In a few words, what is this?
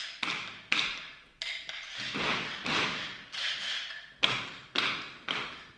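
wooden sticks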